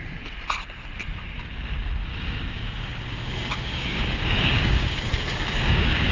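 Wind buffeting the microphone of a camera mounted outside a moving vehicle, over tyre and road rumble on pavement. The rumble grows louder about four seconds in, and there is a short click about half a second in.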